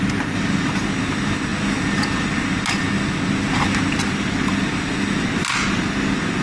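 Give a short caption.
Steady low machinery hum with light handling of the laser welding head and its tubing.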